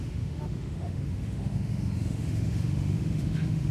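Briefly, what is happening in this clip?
Steady low rumble of roadside street ambience with vehicle noise, with faint voices in the background.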